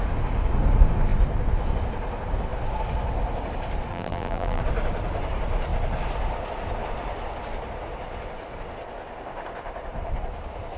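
Narrow-gauge steam train running off into the distance, its rumble fading steadily.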